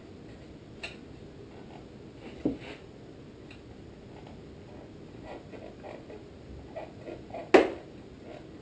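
Handling noises from rubber fuel line being fed in behind a small engine's flywheel: scattered light clicks and knocks. A sharper knock comes about two seconds in, and the loudest near the end.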